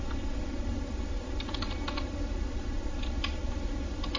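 Computer keyboard typing: a few short runs of key clicks, about one and a half seconds in and again twice near the end, over a steady low background hum.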